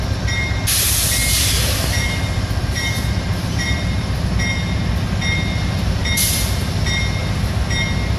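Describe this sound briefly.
Two Amtrak P42 Genesis diesel-electric locomotives pulling a passenger train out of a station: a deep, steady diesel rumble that grows louder as they draw closer.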